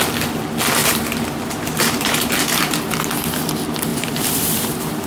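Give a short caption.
Thin plastic bags crinkling and crackling as they are squeezed and shaken out, in irregular bursts, over a steady low hum.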